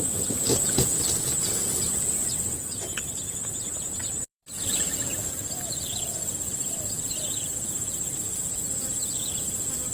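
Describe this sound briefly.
Steady high-pitched drone of insects.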